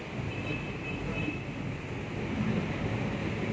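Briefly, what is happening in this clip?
Steady city street noise of passing traffic, a continuous rumble and hiss.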